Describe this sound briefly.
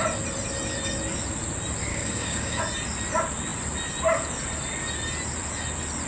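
Steady high-pitched insect drone, with scattered short low call notes repeating irregularly and a couple of brief high whistled bird notes.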